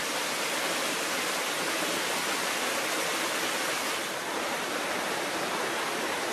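Waterfall rushing steadily: an even, loud hiss of falling water.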